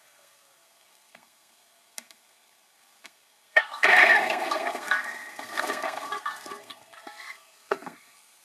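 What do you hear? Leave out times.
Water pouring into a container in two goes.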